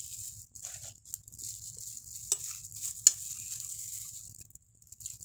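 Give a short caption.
Close-up eating sounds: a spoon clinking and scraping on a plate as tilapia and rice are picked apart with a plastic-gloved hand, with chewing in between. The clinks come as scattered sharp clicks, a few much louder than the rest, over a steady high hiss.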